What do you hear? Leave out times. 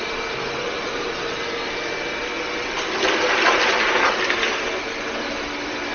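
Roborock S6 MaxV robot vacuum running across a tile floor: a steady whir of its suction fan and brushes with a faint whine, sucking up Cheerios and salt.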